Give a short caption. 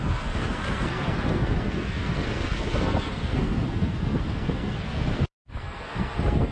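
Wind buffeting the microphone over surf breaking on the beach, gusting up and down.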